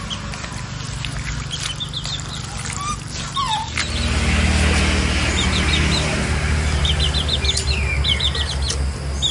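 Outdoor ambience: birds chirping in short rapid series, over a low steady rumble that swells about three and a half seconds in.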